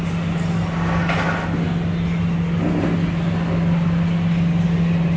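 Loud, steady low mechanical hum from a motor or engine, with a short burst of higher noise about a second in.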